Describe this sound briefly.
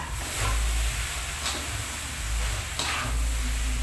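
Spatula knocking and scraping against a wok as fried noodles are stir-fried.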